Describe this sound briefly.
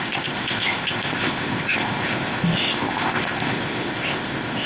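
Rice-field frogs calling from a flooded paddy.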